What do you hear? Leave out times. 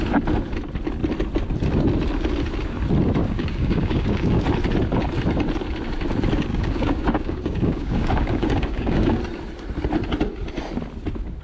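Merida eOne-Sixty electric mountain bike ridden over a rough trail: steady tyre rumble with frequent sharp rattles and knocks from the bike, and wind buffeting the microphone.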